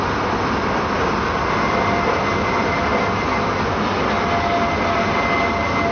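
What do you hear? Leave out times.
Elevated electric railway car running along its track: a steady low rumble of wheels and running gear.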